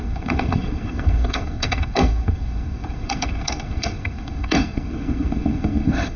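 Irregular sharp clicks and small knocks from hands working a small wooden box with a raised lid, a few in quick succession, with two louder knocks near the middle.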